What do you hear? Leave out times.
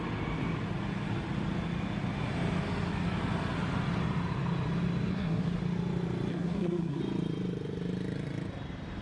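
A Boeing 777's twin turbofan engines on final approach and touchdown: a loud, steady rumble with hiss.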